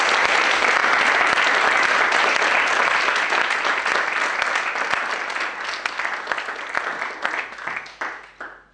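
Audience applauding, steady and full at first, then thinning into scattered claps over the last few seconds and dying away near the end.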